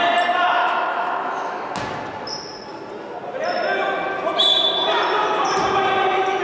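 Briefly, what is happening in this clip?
Basketball game on a hardwood court: the ball bouncing, sneakers squeaking and players and spectators calling out, all ringing in a large gym.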